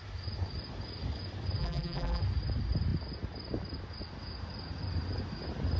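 An insect chirping, a high-pitched, evenly repeating pulse, over a low rumble that grows louder near the end.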